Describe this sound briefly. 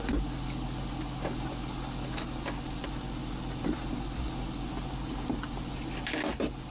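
A few sharp knocks and clicks from a multimeter and its test leads being handled and set down on the TV's metal chassis.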